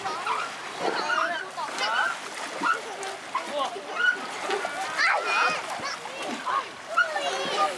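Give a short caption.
Splashing of feet wading through shallow lake water, under a steady mix of people's and children's voices calling and chattering.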